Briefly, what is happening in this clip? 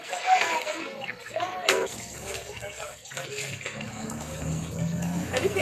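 Fish pieces coated in gram-flour batter deep-frying in a large wide karahi of hot oil, sizzling and bubbling.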